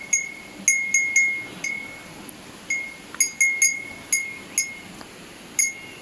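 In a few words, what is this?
cowbell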